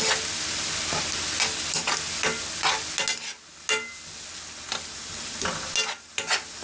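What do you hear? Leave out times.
Kimchi and chicken-breast cubes sizzling in a frying pan.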